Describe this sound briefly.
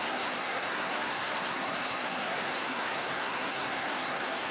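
Heavy rain falling steadily on roofs: a dense, even hiss that doesn't let up.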